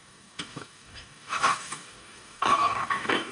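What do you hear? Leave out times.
Scattered clicks, taps and clinks of hand tools and small metal parts being handled during assembly: a screwdriver working the terminal screws of a compressor pressure switch, and wire connectors on the compressor's electrical block.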